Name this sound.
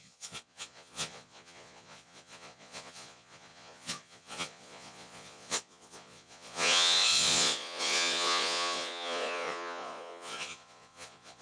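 chop saw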